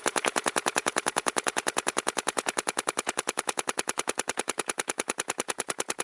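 Planet Eclipse Geo 2 electropneumatic paintball marker firing a long, unbroken string of paintballs: a fast, even rattle of shots, about a dozen a second.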